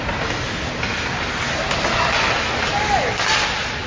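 Ice hockey game in an arena: a background murmur of crowd voices with a few sharp knocks of sticks and puck, the loudest near the end.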